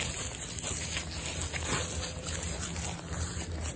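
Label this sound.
footsteps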